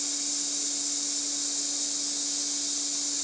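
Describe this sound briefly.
TIG welding arc on stainless steel from a Miller Dynasty 210 DX running DC at about 120 amps.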